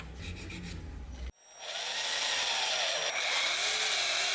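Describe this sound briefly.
A bench drill press drilling through the steel tang of a machete, most likely making rivet holes for the new handle.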